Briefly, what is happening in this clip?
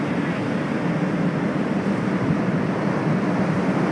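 Ocean surf breaking continuously on a sandy beach: a steady wash of noise with no single wave standing out.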